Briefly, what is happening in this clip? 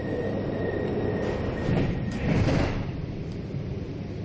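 Interior of a Milan Metro Line 5 car, with a steady low rumble and a thin steady tone.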